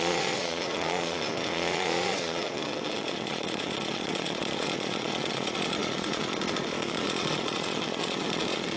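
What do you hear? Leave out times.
Ryobi ES30 string trimmer's small two-stroke engine running steadily on the bench during idle-mixture adjustment of its freshly cleaned carburetor.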